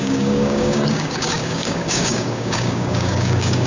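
Folded origami paper being handled: light crinkling and small irregular clicks as the flaps of a modular paper mandala are lifted and pressed with fingers and a pointed tool.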